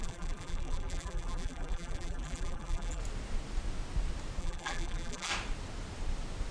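Light computer clicks over steady background hiss and low hum, as a fresh blank screen is brought up: a few faint ticks, then two sharper clicks about five seconds in.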